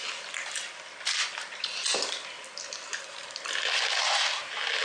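A person chewing food with the mouth closed: small wet mouth clicks and smacks. About four seconds in comes a longer, louder patch of noise as a curly fry is dipped into a cup of ranch.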